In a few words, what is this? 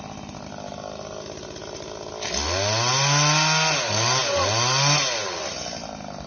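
pole saw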